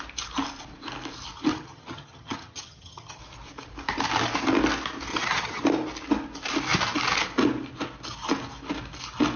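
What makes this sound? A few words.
ice chewing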